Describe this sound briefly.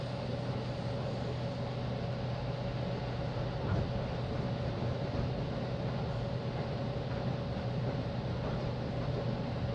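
Sound of a JR East 205-series electric commuter train.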